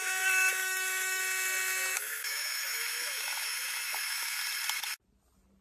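Capsule coffee machine's pump running with a steady high whine and hiss while it dispenses coffee, changing note about two seconds in and cutting off suddenly about four and a half seconds in.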